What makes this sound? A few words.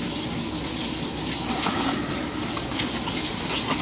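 washing machine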